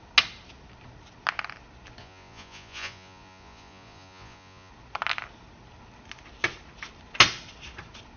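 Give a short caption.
Screwdriver prying metal staples off the steel wire frame of a baguette baking tray to free its stainless steel mesh: irregular sharp metallic clicks and snaps with a few short rattling bursts.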